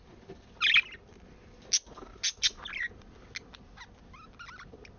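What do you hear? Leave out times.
Budgerigars chattering.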